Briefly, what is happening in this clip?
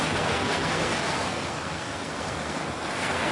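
Hurricane wind and driving rain.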